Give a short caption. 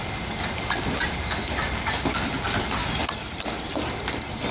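Hoofbeats of a reining mare loping on soft arena dirt, her hind feet without sliding plates. They come as a run of irregular sharp clicks and soft thuds.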